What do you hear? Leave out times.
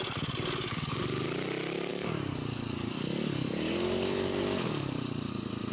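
Dirt bike's Tillotson 225 single-cylinder four-stroke racing engine idling steadily.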